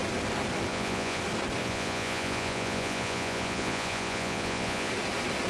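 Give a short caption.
Steady rush of wind and road noise from a vehicle travelling at highway speed.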